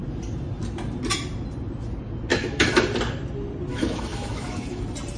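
Water running at a kitchen sink, with a few short clatters of pans and utensils.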